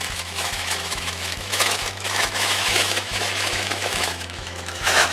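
Tissue paper crinkling and rustling as a wrapped item is unwrapped by hand, louder about one and a half to two and a half seconds in and again near the end.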